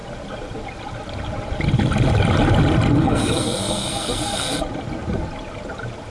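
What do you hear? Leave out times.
Scuba regulator breathing heard underwater: about four slow breath cycles, each a rumble of bubbles with a short hiss.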